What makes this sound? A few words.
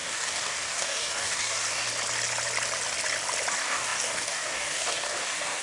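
waterfall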